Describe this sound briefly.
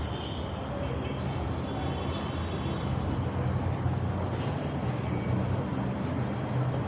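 City street traffic: car engines and tyres from a busy road running steadily.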